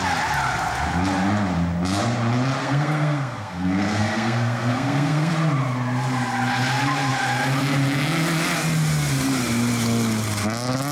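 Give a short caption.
Small rally cars' engines revving hard, the pitch climbing and dropping again and again with gear changes and corners. Tyre noise sits under the engine note.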